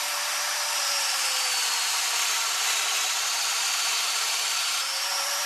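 Festool Domino joiner cutting a mortise in hardwood: its motor runs with a steady whine that sags in pitch while the cutter is plunged into the wood, jumps back up about four and a half seconds in as it is withdrawn, and winds down near the end.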